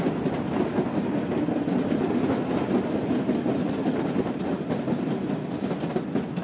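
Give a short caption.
MBTA Red Line subway train passing close by.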